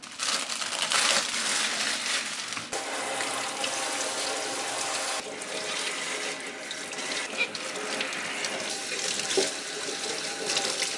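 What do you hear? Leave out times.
Kitchen tap running into a stainless steel sink while red chili peppers are rinsed under the stream.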